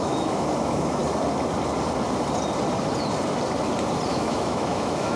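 Steady low outdoor background rumble, with a few faint, brief high chirps scattered through it.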